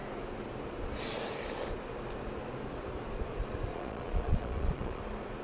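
A single short hissing breath, about a second long, heard about a second in over faint room noise.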